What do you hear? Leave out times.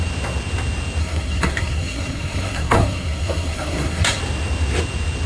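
Door handling and footsteps in a small room: scattered clicks and knocks.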